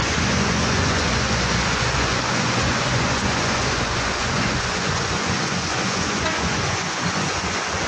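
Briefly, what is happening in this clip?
Heavy rain pouring steadily onto the road. Under it, the tyre hiss and engine hum of cars and trucks driving through the water.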